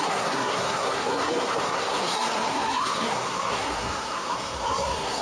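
Axial SCX10 Honcho RC crawler's electric motor and gears whining as it crawls, the whine rising and falling in pitch with the throttle.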